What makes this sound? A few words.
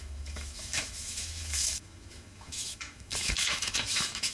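paper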